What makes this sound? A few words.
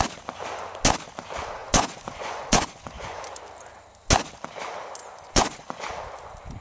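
gunshot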